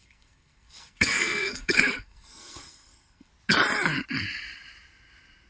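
A man coughing: two pairs of harsh coughs, about a second in and again near four seconds.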